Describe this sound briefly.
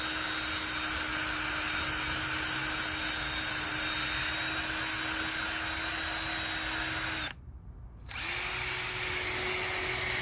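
A power tool spinning at the cylinder heads of a 5.3 L V8, cleaning them. It runs in three long stretches, spinning up quickly each time.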